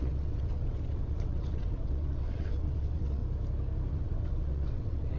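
Small sightseeing boat's engine running with a steady low drone, heard from on board.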